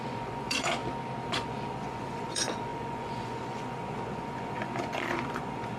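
A steel kitchen knife and a metal spoon clack on a wooden cutting board, loudest as a sharp double clack about a second in, with two more clinks after. Near the end comes a spoon scraping raw flesh off the backbone of a filleted suma (mackerel tuna) in soft, short strokes.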